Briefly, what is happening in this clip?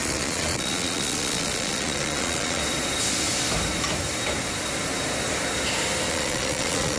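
CNC machining centre running: steady loud machine noise.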